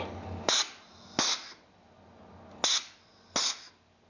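A 5-way, 2-position plunger-operated, spring-return pneumatic valve is pressed and released twice. Each shift gives a sharp pop and a short hiss of air blowing out of the unsilenced exhaust ports as the double-acting air ram strokes back and forth. That makes four bursts in two pairs.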